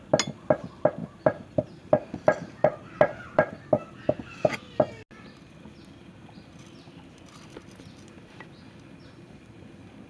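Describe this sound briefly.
Steel cleaver chopping fresh herbs on a thick wooden chopping block.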